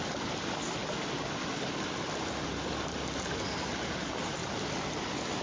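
Steady outdoor rumble and hiss, with a few faint high ticks scattered through it.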